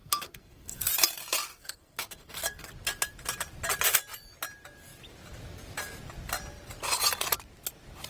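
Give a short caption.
Folding metal bushbox stove being unfolded and assembled.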